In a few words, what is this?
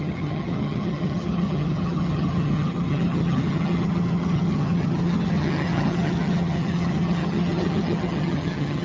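diesel locomotive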